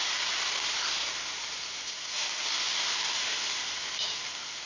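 Potatoes frying: a hissing sizzle that swells twice, with a few light clicks.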